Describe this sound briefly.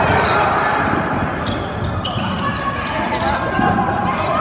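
Basketball dribbled on a hardwood gym floor with sneakers squeaking as players run and cut, over a babble of voices in the gym.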